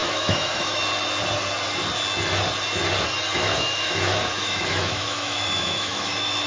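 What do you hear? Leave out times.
Electric hand mixer running steadily, its beaters whisking cake batter in a bowl, with an even motor whine.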